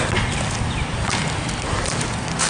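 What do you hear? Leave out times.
A basketball bouncing on a paved court.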